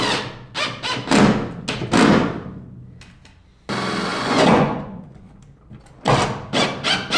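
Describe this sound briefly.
Aluminium foil tape rustling and being pressed onto the seams of a galvanized steel duct tee.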